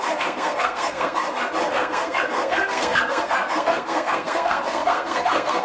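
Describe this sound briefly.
Hand hacksaw cutting through rusty steel angle iron, the blade rasping in quick, even back-and-forth strokes.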